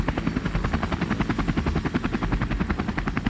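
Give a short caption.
DJI Phantom 2 Vision+ quadcopter hovering close, its propellers and motors making a fast, even buzz with a steady high whine.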